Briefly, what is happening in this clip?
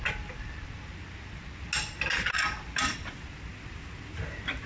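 Ratchet spanner clicking in several quick bursts as the bolts on a steel staircase are tightened.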